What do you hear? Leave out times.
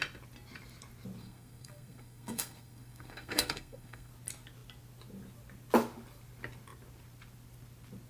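Snow crab leg shells being cracked and snapped apart by hand: a string of sharp cracks and clicks.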